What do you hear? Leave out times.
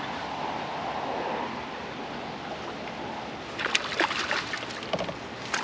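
Water lapping and sloshing around a fishing kayak.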